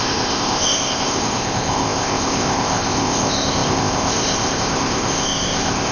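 Richpeace automatic pattern sewing machine running steadily, its needle stitching a winter-coat panel, with one sharp click near the end.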